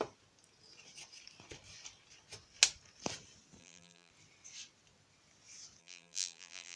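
Steel C-clamps being fitted and tightened on a glued-up log box: scattered sharp knocks and clicks of metal against wood and the workbench, the loudest about two and a half seconds in.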